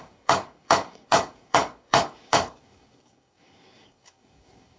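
Seven hard hammer blows in quick, even succession, about two and a half a second, knocking at a shaft adapter stuck fast in a TaylorMade driver head to drive it out. The blows stop about two and a half seconds in.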